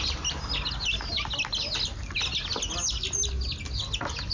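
Chicks peeping: many quick high chirps overlapping one another without a break.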